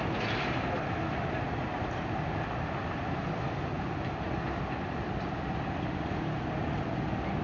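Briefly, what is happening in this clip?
Passenger train coaches rolling past on the rails, a steady, loud rolling noise of wheels on track that slowly fades as the last coach moves away.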